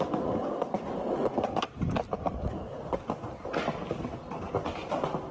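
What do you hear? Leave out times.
Skateboard wheels rolling on a concrete walkway, a steady rumble broken by many sharp clacks of the board against the ground.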